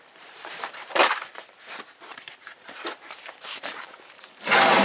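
Old carpet floor mat being pulled up off a rusted-out truck cab floor, rustling and crackling with loose mud and debris, with scattered small knocks and a louder scraping rush near the end.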